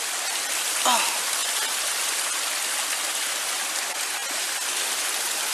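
Small mountain stream splashing down over rocks close by, a steady rushing. About a second in, a short voice sound falls in pitch.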